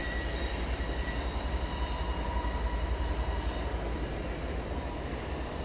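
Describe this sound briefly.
Long freight train of autorack car-carrier wagons rolling past: a steady low rumble with faint, steady high squeal from the wheels.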